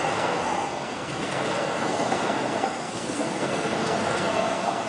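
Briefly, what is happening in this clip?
Keihan 7200 series electric train running past close by and slowing, its wheels clattering on the rails. Its traction motors whine, falling in pitch several times as it brakes.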